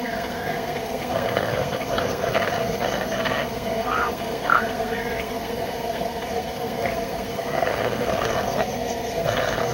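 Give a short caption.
Rackelhane, a male capercaillie × black grouse hybrid, displaying and calling: repeated hoarse calls and runs of rapid dry clicks over a steady lower sound.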